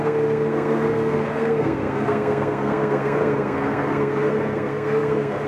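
Snowmobile engine running at steady trail speed, a sustained drone that drops slightly in pitch about one and a half seconds in and then holds.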